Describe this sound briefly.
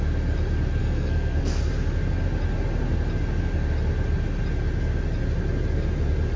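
2017 IC CE school bus engine idling, heard from inside the cabin.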